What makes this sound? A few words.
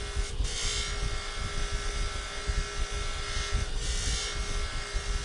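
polishing wheel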